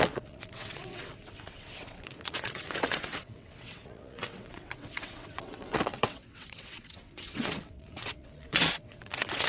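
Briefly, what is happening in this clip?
Store goods being handled and dropped into a plastic shopping-cart bin: a run of knocks and clatters from boxes and bottles, with packaging rustling.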